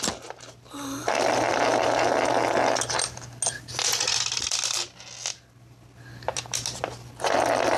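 Close handling noise from fidget spinner pieces being fiddled with: rustling, clicking and rattling in three bursts, the middle one a quick run of fine clicks.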